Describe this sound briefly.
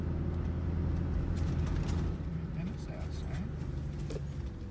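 Toyota LandCruiser 80 Series heard from inside the cabin while driving: a steady low engine drone with road noise, slowly getting quieter as the vehicle slows to a stop.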